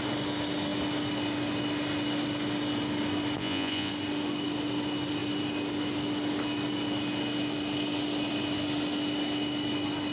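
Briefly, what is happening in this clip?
Plywood factory machinery running: a loud, steady drone with a constant low hum and a hiss.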